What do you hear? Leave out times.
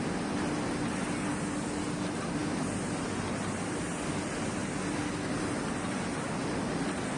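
ERW steel tube mill running: a steady, loud machinery noise from the roll stands and their drives, with an even hum and a high hiss that never change.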